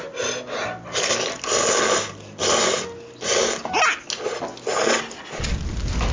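Instant cup ramen noodles slurped up in a series of long, noisy sucking pulls, about six in a row. A low rumble comes in near the end.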